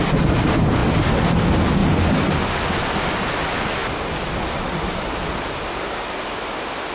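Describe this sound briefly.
Thunderstorm.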